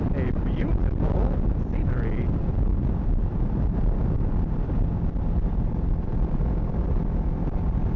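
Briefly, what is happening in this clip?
Motorcycle at highway speed, its engine buried under heavy wind rush on the helmet microphone.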